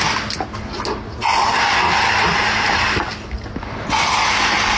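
Garden hose spray nozzle hissing, the spray surging in two longer stretches, with sharp clicks throughout as a dog snaps at the water jet.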